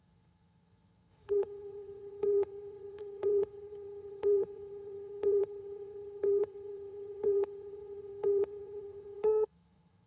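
Countdown beeps from a broadcast tape slate: nine short, identical tone beeps about a second apart, the last one slightly louder and higher, over a steady low hum.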